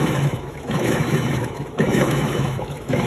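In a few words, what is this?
washing machine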